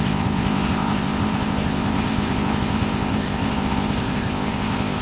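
Boat engine running steadily at a constant speed, a low drone with a fast, even beat.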